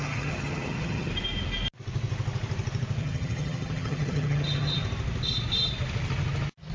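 Steady low rumble of street traffic with an idling motorcycle engine, dropping out abruptly twice.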